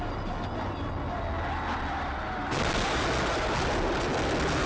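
Vehicle and road noise on a dashcam recording. About three seconds in, a loud rushing noise sets in suddenly and lasts nearly three seconds.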